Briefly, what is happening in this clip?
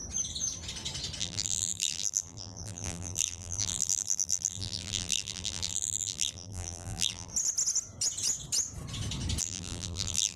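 Crimson sunbird singing: a long, near-continuous run of rapid, high-pitched chirps and trills with only brief pauses.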